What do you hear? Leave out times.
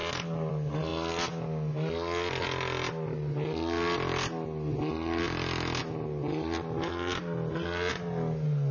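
Volkswagen Scirocco R's turbocharged 2.0-litre four-cylinder engine through an ARMYTRIX valved exhaust, revved in a long series of blips with sharp pops and crackles as the revs fall.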